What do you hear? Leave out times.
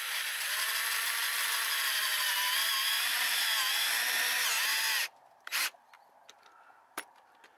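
Cordless drill running against a steel roof panel, driving a screw.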